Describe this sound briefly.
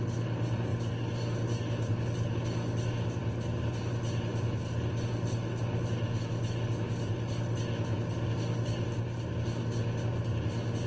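Tow boat's engine running steadily at wake-surfing speed, a constant low drone, with the rush of churning wake water over it.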